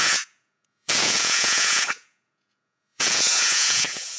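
Compressed-air blow gun blasting through a crankcase bearing to spin it and clear out paraffin and metal grit. Three separate bursts of hissing air, each about a second long, the last dropping to a softer hiss near the end.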